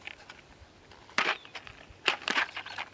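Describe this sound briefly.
Loose brass .223 rifle cartridges clattering as they are tipped out of their plastic cases into a steel .30 cal ammo can, with clicks from cardboard boxes and plastic cases being handled.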